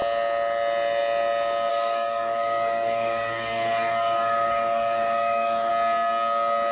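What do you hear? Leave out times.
Federal Signal Thunderbolt 1000AT outdoor warning siren sounding the Alert signal: a loud, steady chord of several tones with no rise or fall in pitch.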